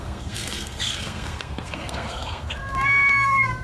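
Domestic cat giving one long, steady meow near the end, dipping slightly in pitch as it ends.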